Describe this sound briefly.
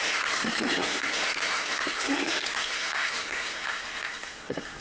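Audience applauding after a speech.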